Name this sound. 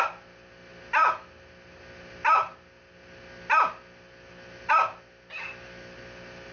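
dog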